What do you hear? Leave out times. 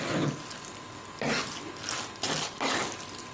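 Wooden spoon mixing cooked noodles with yogurt in a wooden salad bowl: soft, wet scraping.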